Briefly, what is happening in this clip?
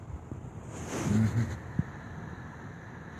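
Close rustling with a few sharp clicks.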